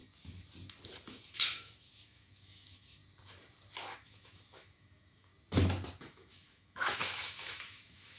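Cardboard and bubble wrap rustling and scraping as a packed shipping carton is unpacked, with a heavy thud of a box being set down or dropped about six seconds in.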